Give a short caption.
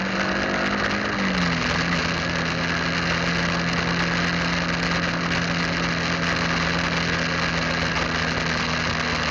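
Engine of a vehicle driving along a road, running at a steady pitch under loud wind and road noise.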